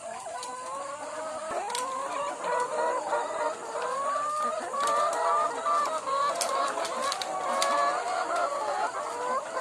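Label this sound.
chicken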